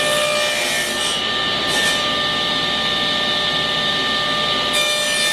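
Table saw running with a steady whine while its blade cuts a shallow rabbet into the edge of a small quarter-inch Baltic birch plywood panel. The cutting noise comes over the first second or so, briefly about two seconds in, and again near the end.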